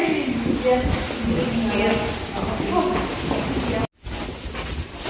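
Indistinct voices talking as people walk, cut by a brief gap of silence about four seconds in.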